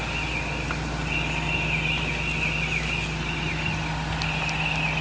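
A steady low mechanical hum with a faint high chirping band above it, even throughout.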